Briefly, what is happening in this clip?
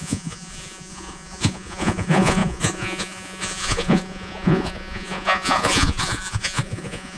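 Irregular thumps and rustling from a handheld action camera being moved about while walking, over a low steady rumble.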